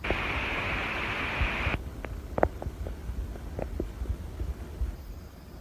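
Outdoor noise with a low, gusty rumble of wind on a phone microphone, then a steady hiss that starts abruptly about half a second in and stops abruptly under two seconds later. Several short, sharp clicks and knocks follow.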